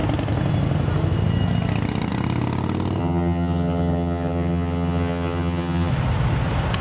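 Road traffic noise with a large vehicle's engine running close by; its pitch rises a little about two seconds in and then holds. A single sharp click comes near the end.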